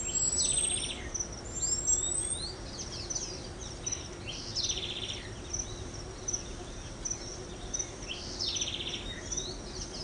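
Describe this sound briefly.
Natural canopy ambience: a steady high insect buzz.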